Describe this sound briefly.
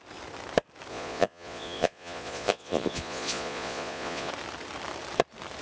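Axe splitting a log section radially on a chopping block.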